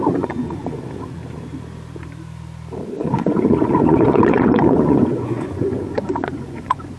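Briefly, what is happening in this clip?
Scuba-style demand regulator on a surface-fed hookah line, heard underwater.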